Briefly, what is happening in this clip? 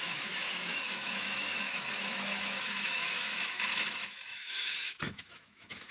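A power drill with a stepped bit cutting through the wall of a square steel tube, in three long steady runs. Between the runs come scattered metallic clicks and knocks.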